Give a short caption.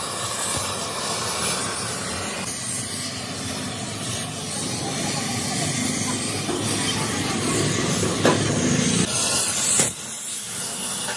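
Gas torch flame hissing steadily as it heats the trunnion on a Massey Ferguson tractor differential housing to free it for removal.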